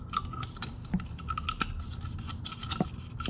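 Steel feeler gauge blades clicking and scraping, with many small irregular clicks, as a 0.003 in blade is worked between the camshaft lobe and the valve bucket of a 2006 Yamaha YZ450F to check the valve clearance.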